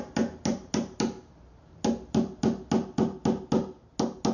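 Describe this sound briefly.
Claw hammer tapping the two-nail plastic feet into the bottom edge of an IKEA Malm bed's leg panel.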